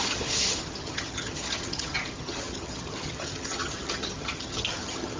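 Five-week-old puppies eating dry kibble from stainless steel bowls: faint, scattered clicks and crunches of kibble and teeth against the metal.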